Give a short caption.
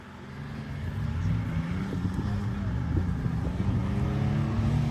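Off-road vehicle's engine revving under load.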